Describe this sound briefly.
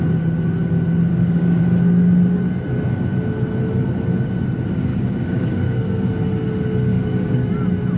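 An airliner's jet engines heard from inside the passenger cabin: a loud, steady drone with a humming whine.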